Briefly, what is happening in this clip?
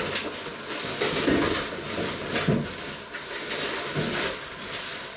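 Kitchen handling noises: rustling and scattered knocks and bumps as things are moved about.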